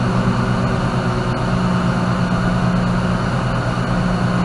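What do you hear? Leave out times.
Steady electric motor hum with a fan-like hiss, and a couple of faint clicks.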